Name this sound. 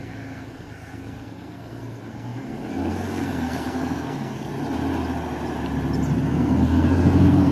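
vehicle engine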